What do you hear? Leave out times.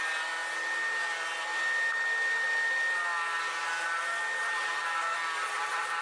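Bench disc sander running with a wooden piece pressed against its spinning sanding disc: a steady motor whine with the rasp of abrasive on wood, swelling and easing as the piece is worked.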